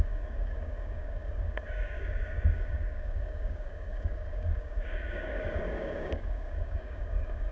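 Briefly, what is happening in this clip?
Underwater ambience picked up by a submerged camera: a constant low rumble of water moving around the housing.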